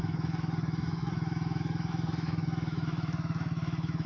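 Small motorcycle engine running steadily under way, heard close from on the bike, with an even, rapid pulse from the exhaust.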